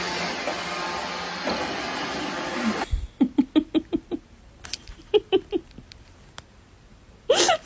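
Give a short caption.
Robot vacuum cleaner running with a steady whir, a cat riding on top.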